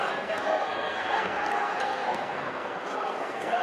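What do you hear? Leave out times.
Crowd of spectators talking and shouting all at once, many overlapping voices with no single one standing out, and a few faint sharp clicks.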